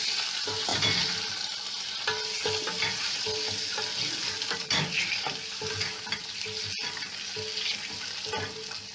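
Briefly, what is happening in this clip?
Halved boiled eggs frying in hot oil in a stainless steel pot, sizzling, while a wooden spoon stirs them with scattered knocks and scrapes against the pot. The sizzle slowly dies down over the stretch.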